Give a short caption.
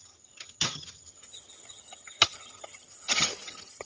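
Oil palm dodos, a chisel blade on a pole, chopping into the frond bases and fruit-bunch stalk of a low oil palm.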